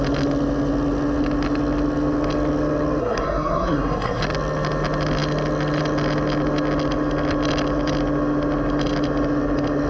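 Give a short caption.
Tricycle motorcycle engine running at a steady cruising speed, a constant drone that holds nearly the same pitch, with wind and road rumble underneath.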